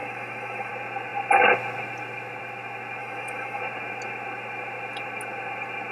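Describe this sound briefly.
Shortwave transceiver receiving an empty upper-sideband channel on the 17 m band: steady hiss held inside the narrow voice passband.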